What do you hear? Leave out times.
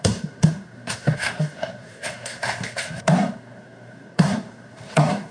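Cleaver chopping through a rockfish's backbone and striking a wooden cutting board: about a dozen sharp, irregularly spaced chops.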